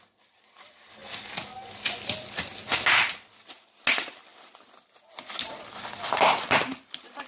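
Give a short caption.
Bubble wrap being popped by a dog: about a dozen sharp pops at irregular intervals, with the plastic crinkling between them.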